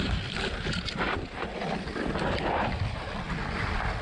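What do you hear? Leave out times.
Mountain bike riding fast over a rough dirt trail: tyres running on dirt and rock, and the bike knocking and rattling over bumps many times, with wind on the microphone.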